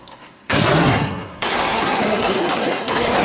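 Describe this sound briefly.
Automatic gunfire in combat.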